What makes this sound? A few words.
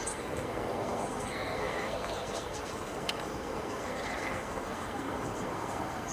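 birds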